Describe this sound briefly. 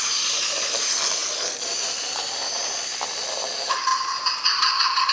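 Zhu Zhu Pets hamster toy's small battery-powered motor whirring as it drives its wheels across a wooden floor.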